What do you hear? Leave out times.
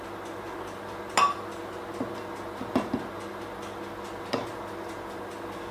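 Scattered light clinks and taps of a glass honey jar and a spatula against a glass blender jug while honey is scraped off into it.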